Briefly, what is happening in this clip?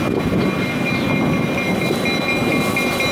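EMD GP16 diesel locomotive rolling slowly, its engine running steadily, with scattered clicks of wheels on the rails.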